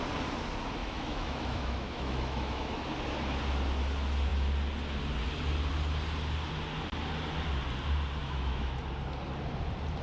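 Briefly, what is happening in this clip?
Steady hiss of heavy rain, with the low rumble of vehicles passing on the wet street and swelling and fading several times.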